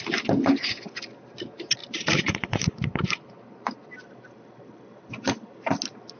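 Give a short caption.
Handling noise on a work table: irregular clicks, taps and scraping rustles as a piece of card and small side cutters are moved about and set down.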